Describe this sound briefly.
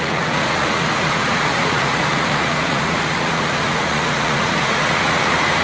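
Heavy monsoon rain pouring down steadily as a dense, even hiss, with a low steady hum underneath.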